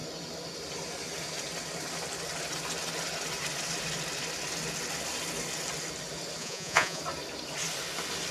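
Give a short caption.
Chicken hearts in a watery masala sizzling and simmering in a metal kadai, water just added.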